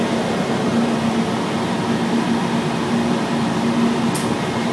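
Steady mechanical hum and hiss inside a riding aerial tramway cabin, with one constant low tone. A short, faint tick about four seconds in.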